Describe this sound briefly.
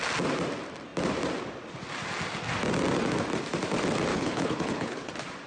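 Fireworks and firecrackers going off in a dense, continuous crackle of bangs. Several short falling whistles sound over it.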